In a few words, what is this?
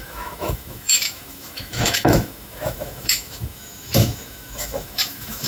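pizza cutter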